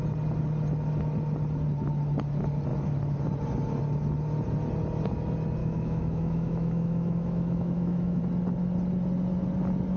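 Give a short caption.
Kawasaki Ninja 400's 399 cc parallel-twin engine running at a steady highway cruise.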